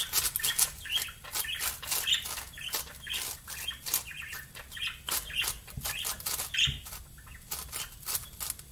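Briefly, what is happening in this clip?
Plastic 7x7 Rubik's cube being turned fast, its layers clicking and clacking in quick irregular runs.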